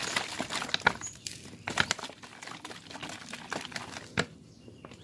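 Liquid sloshing in a capped plastic bottle being shaken hard to mix it, the plastic crackling and knocking with each stroke. The strokes come thick and fast for about two seconds, then grow sparser.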